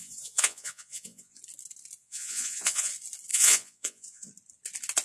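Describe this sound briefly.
Paper wrapping crinkling and tearing in the hands as a felting needle is unwrapped, with scattered sharp ticks.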